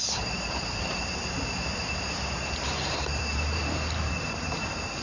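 A short, loud breathy hiss right at the start, then a faint steady background with a thin high whine and a few soft clicks.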